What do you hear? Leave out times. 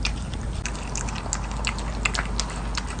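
A Shih Tzu eating wet dog food from a ceramic bowl: quiet wet chewing and biting with many small scattered clicks.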